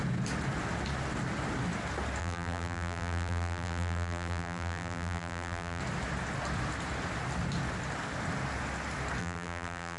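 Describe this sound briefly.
Thunderstorm.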